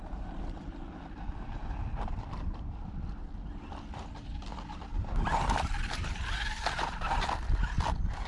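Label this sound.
RC car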